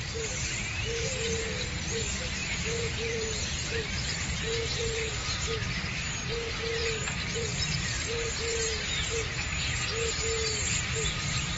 Soundscapes > Nature
Starlings, Dash and metal grinding 08/09/2023
Puppy is scared hearing the metal grinder for a first time
grinding, metal, puppy, scarred